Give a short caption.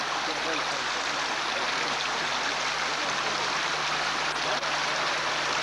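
Steady rushing background noise, with faint distant voices under it and a low steady hum.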